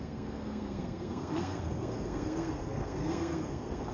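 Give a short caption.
Outlaw sprint car engine heard from inside the cockpit.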